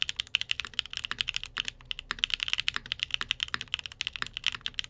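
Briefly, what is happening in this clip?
Steady fast typing on a TGR Tomo SE mechanical keyboard built with stock Gateron Cream Soda switches, a polycarbonate plate, Staebies stabilizers and GMK Pono keycaps, with no foam inside.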